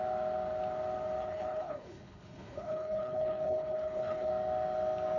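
DIY CNC router's stepper motors whining as they drive an axis along its ball screw: the pitch rises as the axis speeds up, holds steady, then falls as it slows to a stop about two seconds in. A second move of the same kind follows a moment later and winds down near the end.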